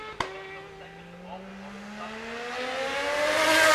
Jacksons Ln, Scarborough, UK - gold cup 2022 ... 600cc qualifying ...
the steve henshaw gold cup 2022 ... 600cc qualifying group 1 and group 2 ... dpa 4060s clipped to bag to zoom f6 ...
16 September